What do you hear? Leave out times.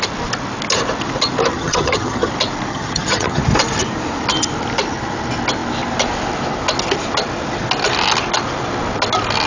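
Antique German spring-driven wall clock ticking as its pendulum swings.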